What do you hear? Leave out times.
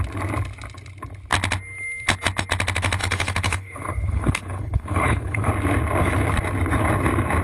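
Paintball marker firing rapid strings of shots.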